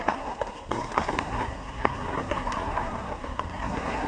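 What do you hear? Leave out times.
Calibre Triple B mountain bike descending dirt singletrack at speed.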